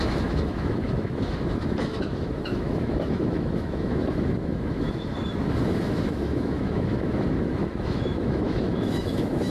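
A train running along the track, heard from an open window of the moving coach: a steady rumble of wheels on rail with a few sharp clicks from the rail joints.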